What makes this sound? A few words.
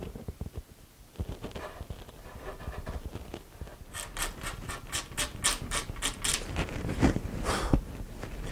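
chisel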